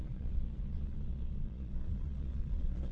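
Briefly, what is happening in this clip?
Steady low rumble of a moving passenger train, heard on board as it runs along the line.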